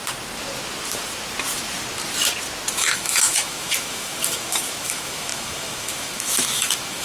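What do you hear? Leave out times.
Washi tape and paper stickers handled and pressed onto a planner page: scattered small crackles and clicks.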